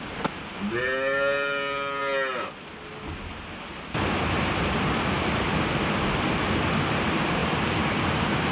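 Dairy cattle moo once, a long drawn-out call about a second in. About halfway through, steady rain drumming on a corrugated metal roof overhead takes over.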